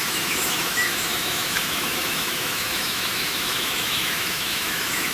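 Steady outdoor field ambience, an even hiss with a faint short chirp about half a second in. No call from the fox itself is heard.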